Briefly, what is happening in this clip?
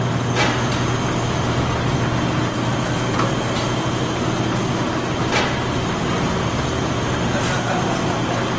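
Bottling-line machinery running.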